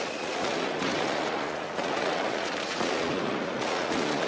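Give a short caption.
A fireworks barrage.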